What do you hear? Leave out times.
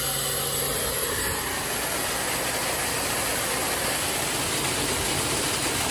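An engine running steadily under a continuous hiss, as from gas-powered pressure-washing equipment at work.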